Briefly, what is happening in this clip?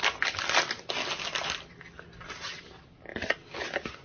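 Clear plastic packaging crinkling, with paper rustling, as a sheet of drill stickers and printed papers are pulled out and handled.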